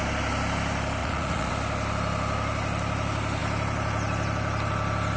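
Farm tractor's diesel engine running steadily under load, powering the hydraulic lift that tips a trolley loaded with soil.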